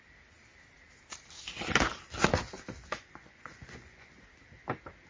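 Folded paper quick start guide being unfolded by hand: a run of sharp paper rustles and crinkles, loudest about two seconds in, with quieter handling after and one more crisp snap of paper near the end.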